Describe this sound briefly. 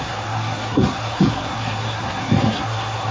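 Hands handling cotton fabric on a wooden table while fitting two pieces together, with about five soft knocks against the tabletop over a steady low hum.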